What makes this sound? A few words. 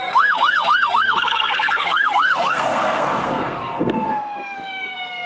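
siren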